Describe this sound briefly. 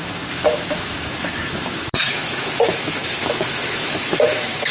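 Scattered light metallic clinks and taps of steel sickle blanks, cut from an old tractor plough spring, being handled and laid down, over a steady low background.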